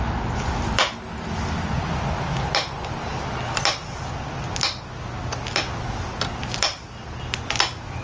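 Pressure flaking Texas chert with a copper-tipped flaker: sharp clicks as flakes pop off the edge of the stone preform. There are seven loud clicks about a second apart, with a few fainter ones among the later ones.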